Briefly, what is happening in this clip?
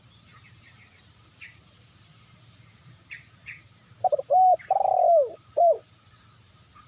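Spotted dove (terkukur) cooing.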